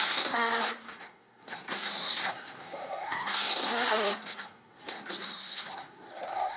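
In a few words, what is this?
strapping machine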